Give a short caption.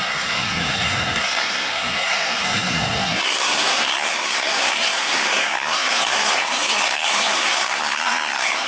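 Motocross dirt bike engines running and revving as the bikes race on the track, with a steady level throughout.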